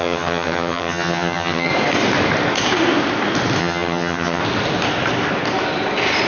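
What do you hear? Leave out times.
Table tennis balls clicking repeatedly against paddles and tabletops during rallies, over a steady background of voices.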